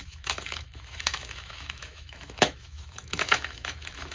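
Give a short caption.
Pink-dyed gym chalk being crushed: irregular crunching and crumbling, with a sharper snap now and then.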